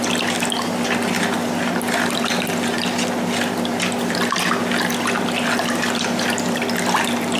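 Hand stirring warm water in a plastic basin to dissolve salt: soft sloshing and small splashes, with one sharper splash about halfway through.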